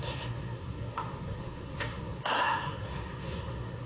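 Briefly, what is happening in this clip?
Glass and metal kitchenware clinking on a countertop.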